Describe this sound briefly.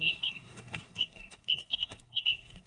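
Three-week-old chicks peeping in quick, short, high chirps while pecking feed from a ceramic bowl, their beaks tapping the dish in sharp clicks.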